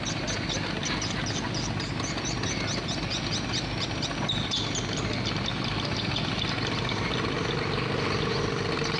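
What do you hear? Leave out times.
Small birds chirping in quick repeated series over a steady low engine drone.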